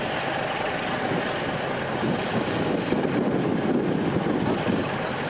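Armoured military vehicle's engine running steadily: a rough, even drone with no clear pitch.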